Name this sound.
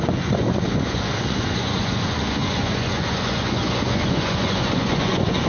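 truck engine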